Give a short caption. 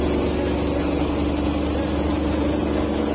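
Electric-motor-driven corn-stalk chopper running steadily, its rotor shredding corn stalks into fine feed. A constant loud whirring with a steady low hum.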